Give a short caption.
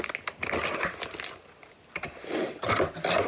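Plastic packaging of a nail polish kit crinkling and rustling as it is unwrapped by hand.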